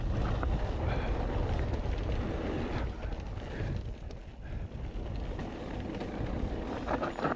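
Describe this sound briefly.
Mountain bike being ridden over a rough trail: steady tyre noise with frequent knocks and rattles from the bike, and wind on the microphone.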